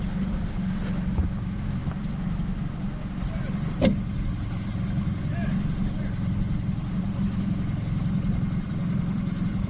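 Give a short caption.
Small outboard motor pushing a sailing trimaran along at a steady speed, its hum stitched together from several short clips.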